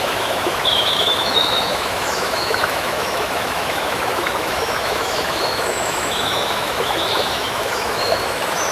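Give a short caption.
Shallow river water flowing and rippling steadily, with scattered short high chirps above it.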